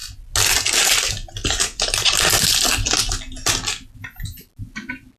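Foil wrapper of a 2021 Contenders football card pack crinkling and tearing as it is ripped open by hand, a run of crackly rustles that thins out near the end.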